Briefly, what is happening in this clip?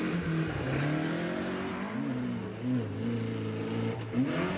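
Rally cars passing one after another on a snowy gravel stage, their engines revving hard. The pitch keeps dropping and climbing as the drivers lift off and change gear through the corner.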